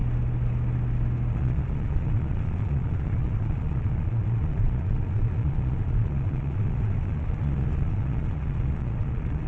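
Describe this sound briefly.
Steady engine and road noise inside a vehicle cruising at highway speed: an even low drone with tyre hiss, unchanging throughout.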